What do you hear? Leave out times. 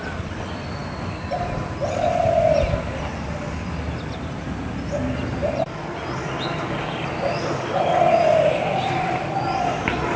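Outdoor birdsong.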